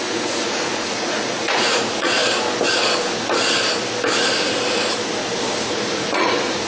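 About seven sharp, irregularly spaced knocks and clicks of hand tools against a piano's wooden inner rim during workshop handwork, over a faint steady hum.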